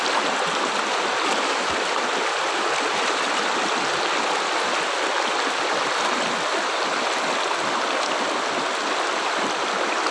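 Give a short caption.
Shallow rocky river rushing steadily over boulders in small rapids.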